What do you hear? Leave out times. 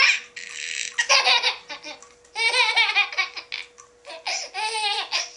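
A toddler laughing in four bursts, each a quick run of high-pitched laughs, with short pauses between them. A faint steady hum lies underneath.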